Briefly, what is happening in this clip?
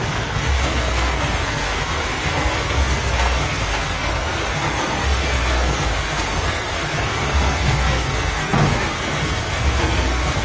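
A steady hiss like rain falling, with a low rumble underneath that swells and fades and a few faint knocks.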